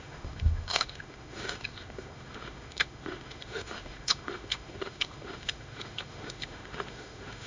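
Close-up eating sounds: wet mouth clicks, smacking and chewing, with fingers tearing at grilled fish flesh and charred pineapple. Irregular sharp clicks and crackles come several times a second.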